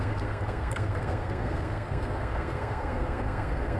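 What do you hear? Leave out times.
Steady heavy rain with a rumbling sound, overlaid by occasional sharp clicks and crunches from eating by hand.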